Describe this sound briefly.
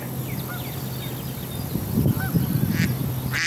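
Waterfowl calling.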